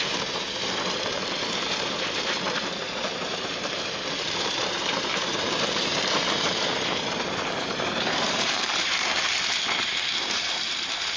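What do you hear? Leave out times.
Oxy-acetylene welding torch flame hissing steadily.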